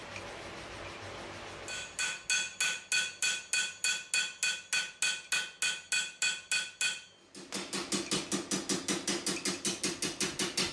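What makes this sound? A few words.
angle grinder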